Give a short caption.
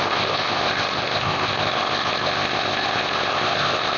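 Rescue helicopter's turbine engine and rotor running steadily close by.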